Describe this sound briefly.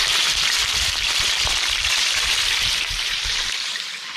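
Pieces of fish deep-frying in hot oil in a wide pan.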